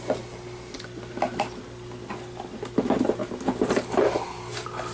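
A cardboard board-game box being handled on a wooden tabletop: a few light taps and knocks, then a busier stretch of scraping and rustling about three to four seconds in as it is turned over.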